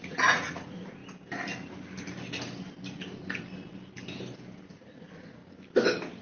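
Forks clinking and scraping on plates as several people eat chowmein, in irregular short clicks, the loudest about half a second in and near the end, over a faint steady hum.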